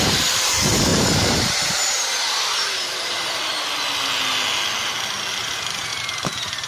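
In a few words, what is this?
angle grinder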